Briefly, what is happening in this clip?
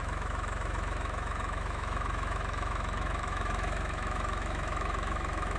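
Swaraj 744 FE tractor's three-cylinder diesel engine running steadily under load while pulling a cultivator through the soil.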